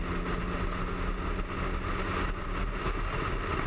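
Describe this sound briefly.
Wind rushing over the camera microphone on a Triumph Speed Triple at cruising speed.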